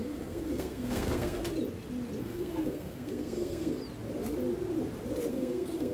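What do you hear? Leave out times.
Many domestic pigeons cooing, their rounded coos overlapping one another continuously, with a few sharp clicks standing out.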